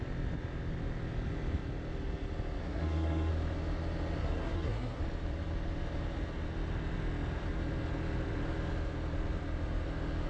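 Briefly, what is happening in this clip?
Motorbike engine running at road speed, its pitch shifting up and down as the throttle changes on the bends, under a steady rush of wind and road noise.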